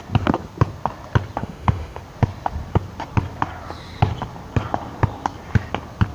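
A football being juggled keepy-uppy: a steady run of light thuds as the ball strikes foot, knee and head, about four touches a second.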